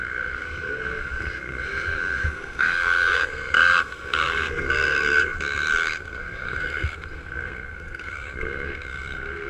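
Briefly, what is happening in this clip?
Small dirt bike engine running along a dirt motocross track, its pitch rising and falling over and over as the throttle is opened and eased off.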